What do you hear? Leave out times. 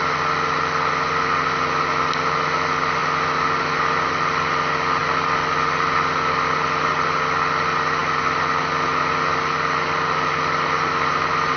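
Small aircraft's engine running steadily in flight, a constant drone that holds the same pitch throughout.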